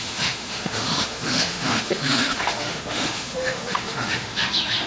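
A pug and a chocolate Labrador play-wrestling, with a string of short, irregular breathy huffs and snuffles and a brief whine-like sound a few seconds in.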